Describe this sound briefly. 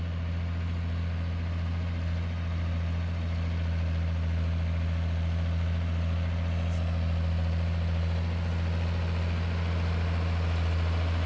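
Ursus 1214 tractor's six-cylinder turbo-diesel engine running steadily under load, around 1600 rpm, as it pulls a plough through the soil.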